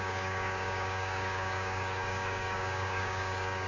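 Steady electrical hum with a buzz of overtones, the mains-type hum of the recording or call audio, holding at an even level.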